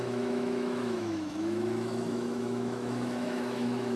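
Corded electric rotary lawn mower running with a steady motor whine, dipping briefly in pitch twice, about one and a half seconds in and again at the end, then picking back up.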